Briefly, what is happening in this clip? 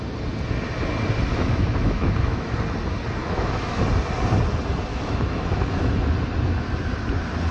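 Suzuki GSX-S750's inline-four engine running during riding, mixed with wind noise on a helmet chin-mounted camera's microphone.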